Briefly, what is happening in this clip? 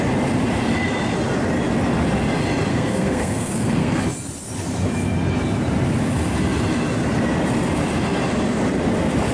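Double-stack intermodal well cars rolling steadily past: continuous steel wheel-on-rail noise with a faint high squeal from the wheels.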